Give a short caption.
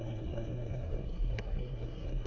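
Underwater ambience picked up by the camera: a steady low rumble of water, with scattered sharp clicks.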